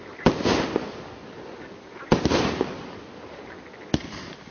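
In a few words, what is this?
fireworks cake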